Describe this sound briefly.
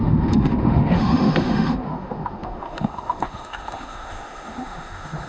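Underwater sound of a speargun shot.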